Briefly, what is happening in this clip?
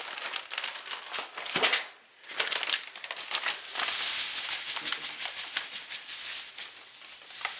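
Plastic sugar bags crinkling and rustling as brown sugar is shaken out and granulated sugar is poured into a pot of mashed sweet potatoes, in several stretches of rustling hiss.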